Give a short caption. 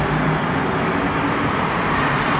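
Steady distant city traffic noise heard from high above the streets, a continuous even hum of cars.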